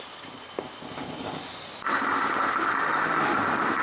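Stainless-steel stovetop moka pot on the burner, brewing with a steady hiss that starts suddenly about halfway through as the coffee comes up; before that only faint room sound and a single click.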